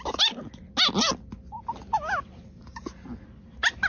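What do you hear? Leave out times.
Dogs barking in short, sharp, irregular yaps.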